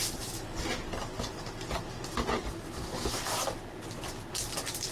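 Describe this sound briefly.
Cardboard trading-card box being handled and opened: the inner box slid out of its sleeve, with cardboard scraping and rustling and scattered light knocks as it is set on the table and opened.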